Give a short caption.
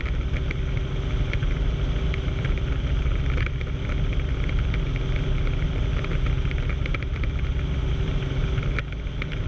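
Helicopter engine and main rotor running in steady forward flight, heard from inside the cabin: an even low rumble with a steady hum that does not change.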